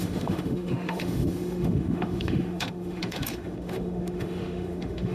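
A striped bass being landed in a landing net and lifted over the side of a small dinghy, with scattered clicks and knocks of net, fish and hull. A steady low hum runs underneath.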